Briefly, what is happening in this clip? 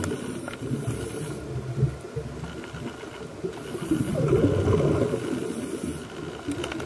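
Scuba divers breathing through their regulators underwater.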